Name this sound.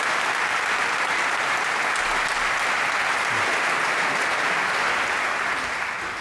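audience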